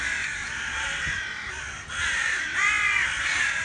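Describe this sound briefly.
Crows cawing over a dense, steady chatter of bird calls that runs on without a break, with a low rumble underneath.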